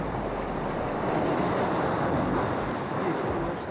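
Sea waves breaking and washing over the rocky shore, a steady rushing noise.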